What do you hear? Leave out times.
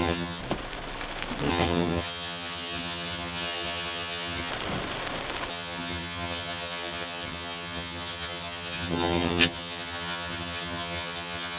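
Heavy rain drumming on a car's roof and windshield, heard from inside the cabin.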